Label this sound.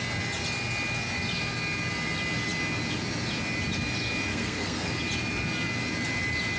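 machinery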